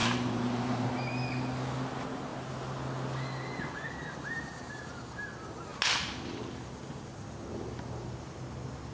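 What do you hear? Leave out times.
Baseball bat hitting balls in batting practice.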